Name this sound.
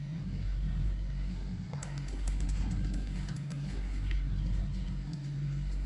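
push button switch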